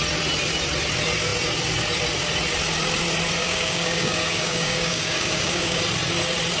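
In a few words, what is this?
machine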